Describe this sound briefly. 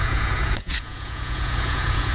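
Cessna 210 Centurion's piston engine idling steadily on the ground, heard from inside the cabin.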